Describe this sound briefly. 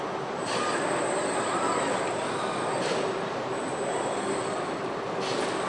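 Car body-shop machinery noise.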